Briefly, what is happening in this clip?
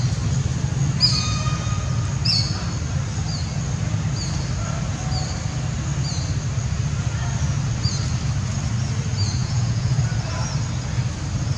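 Small birds chirping in the trees.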